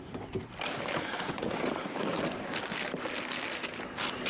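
Cardboard boxes, plastic bags and plastic junk being rummaged through by a gloved hand: irregular rustling and light knocks.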